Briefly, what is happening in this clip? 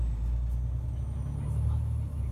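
Alexander Dennis Enviro500 MMC double-deck bus heard from inside while under way: a steady low engine and drivetrain rumble.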